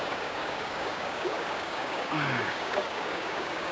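River water running steadily, an even rushing hiss. About two seconds in there is a brief low falling voice sound.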